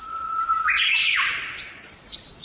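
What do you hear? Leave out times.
Birds chirping and calling with many short, quick notes.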